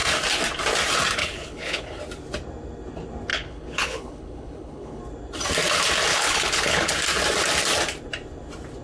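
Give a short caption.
Hand-crank metal flour sifter being turned.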